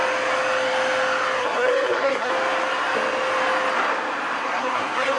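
BISSELL PowerEdge Pet 81L2A corded stick vacuum running at full speed: a steady rush of air with a constant whine from the motor.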